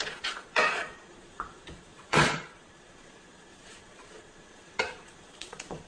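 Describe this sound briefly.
Kitchen prep clatter: irregular knocks and clinks from utensils, a bamboo cutting board and a steel saucepan being handled and set down, about a dozen sharp hits in all, some with a short metallic ring.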